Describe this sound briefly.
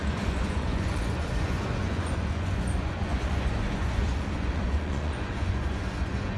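Covered hopper cars of a grain train rolling past: a steady rumble of steel wheels on rail.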